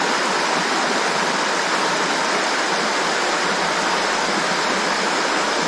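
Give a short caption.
Creek water rushing steadily.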